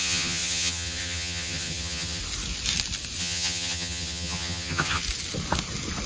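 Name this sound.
campfire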